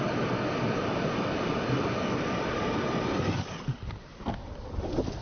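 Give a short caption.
ION 10-inch electric ice auger running steadily as it drills a hole through the ice, a loud even whir of motor and cutting.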